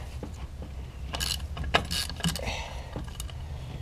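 Scattered light clicks and clinks of a hand tool and hose fittings as a car's evap purge valve is worked on by hand, the faulty valve behind a P0443 code.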